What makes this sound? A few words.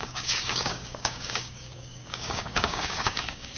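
paper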